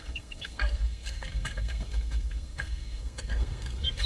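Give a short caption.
Young chicks peeping.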